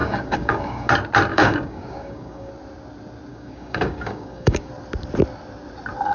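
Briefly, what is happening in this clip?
Wooden spatula stirring food in a frying pan, with repeated knocks and scrapes against the pan and a faint sizzle. A steady tone comes and goes with the stirring.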